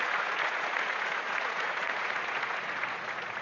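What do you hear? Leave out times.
Theater audience applauding.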